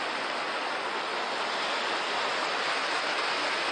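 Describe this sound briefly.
Small ocean waves breaking and washing up a sandy beach.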